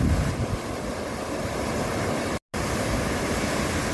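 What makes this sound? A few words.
rushing water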